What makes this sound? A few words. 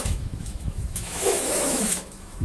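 squeegee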